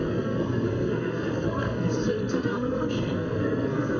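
Muffled, indistinct male voices under a steady background din, too unclear to make out words.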